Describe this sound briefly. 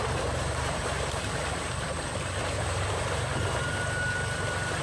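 A small boat motor humming low and steady.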